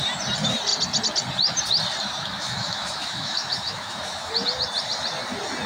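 Small birds chirping in several quick runs of short, high, rising notes, over a faint steady hiss of outdoor background noise.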